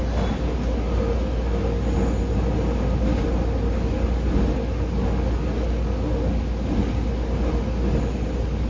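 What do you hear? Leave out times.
JR Kyushu 819 series DENCHA battery-electric train running at steady speed, heard from on board: a steady rumble of wheels on rail under a steady hum, with a few clicks from the track.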